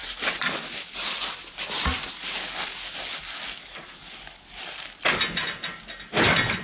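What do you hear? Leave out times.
Footsteps in dry leaves.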